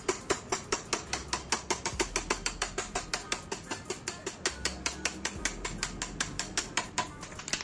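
Ratchet wrench clicking in a fast, even run, about five clicks a second, as it spins the scooter's front axle nut loose; the clicking stops near the end.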